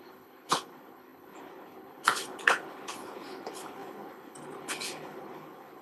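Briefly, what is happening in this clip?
Kitchen knife knocking on a plastic cutting board in a handful of sharp, irregular clicks as a lemon is sliced, the knife is set down and cherry tomatoes are handled.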